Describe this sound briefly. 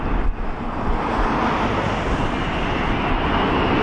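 Airbus A380 on low final approach.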